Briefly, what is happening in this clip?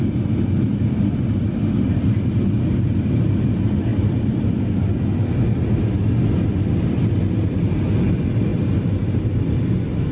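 Steady cabin noise inside an Airbus A320 airliner in flight: the engines and the airflow make an even, mostly low-pitched drone with no breaks.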